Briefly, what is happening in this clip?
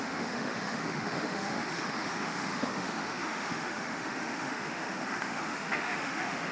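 A steady, loud din of heavy quarry machinery: the diesel engines of Cat 325 and Cat 345 hydraulic excavators and a tracked mobile crusher running as rock is dug and loaded.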